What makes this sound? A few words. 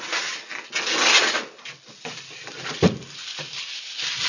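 plastic sheet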